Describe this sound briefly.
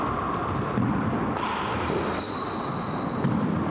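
A handball rally.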